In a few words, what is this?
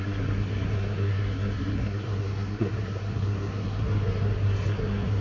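hum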